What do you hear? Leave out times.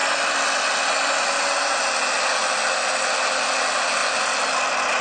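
Electric motors and hydraulic pump of a radio-controlled Liebherr 956 model excavator whining steadily as it works its boom.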